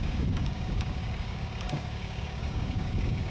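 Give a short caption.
Compact tractor's diesel engine idling steadily.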